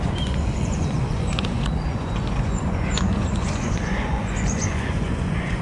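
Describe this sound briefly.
Pond-side ambience.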